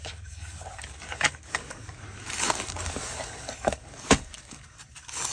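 Scattered light taps and clicks from handling a paintbrush and an old hardback book, the sharpest a little before the end, with the dry rustle of the book's paper pages being turned near the end.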